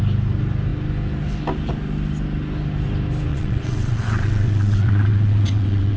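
A steady low machine hum, with a few light clicks about two seconds in and a short rustle about four seconds in as a new spark plug is handled.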